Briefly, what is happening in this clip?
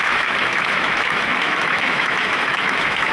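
Large concert audience applauding steadily, many hands clapping at once in a dense unbroken stream.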